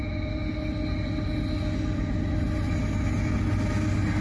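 Train rolling past on the main line: a steady low rumble with thin steady tones above it, growing slowly louder.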